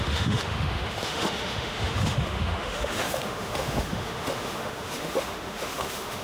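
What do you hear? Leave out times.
Kubota M6040 SU tractor's four-cylinder diesel engine running steadily under load as it drags an implement through a flooded rice paddy.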